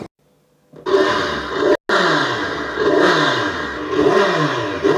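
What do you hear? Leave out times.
A motorcycle engine running hard while its tyres skid on loose dirt. After a brief silent cut.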